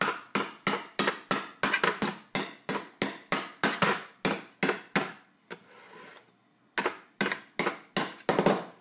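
Kitchen knife repeatedly stabbing down into the lid of a tin can, sharp metallic strikes about three a second, with a pause of about a second past the middle.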